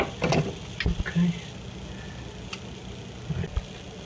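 Vise-Grip pliers clicking and tapping on a faucet cartridge's retaining nut as it is snugged up by hand: a few sharp clicks, with one heavier knock about a second in.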